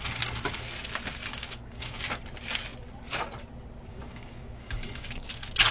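Foil trading-card pack wrapper crinkling and tearing as it is opened, with cards being handled. Irregular crackles and rustles, the sharpest near the end.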